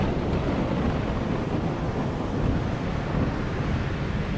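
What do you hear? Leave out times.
Thunderstorm at sea.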